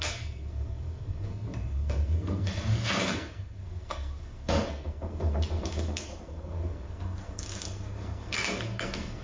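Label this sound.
ratchet wrench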